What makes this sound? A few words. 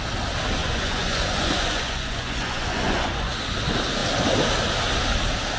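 sea waves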